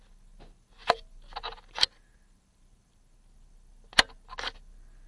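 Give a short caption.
Handling noise as a camera is moved and set on a new spot: irregular knocks, clicks and rubbing.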